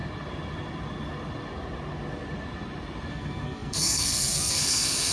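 A Class 390 Pendolino electric train running past on a far line, a steady rumble with a faint hum. About three and a half seconds in, a loud steady hiss starts suddenly and carries on over the train.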